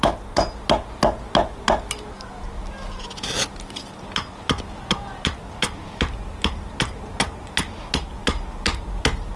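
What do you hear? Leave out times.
Hatchet chopping a nectarine-wood fork blank held on a stump chopping block.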